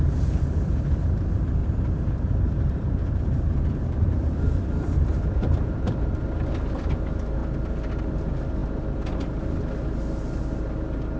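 Motorhome's diesel engine running as it drives slowly, heard from inside the cab, with a steady low rumble of engine and tyres on the road.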